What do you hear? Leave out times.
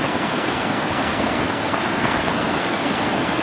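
Floodwater rushing down a creek in flood: a steady, loud rush of churning brown water.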